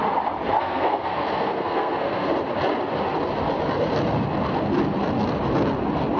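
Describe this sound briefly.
Aircraft engine noise from a plane flying over.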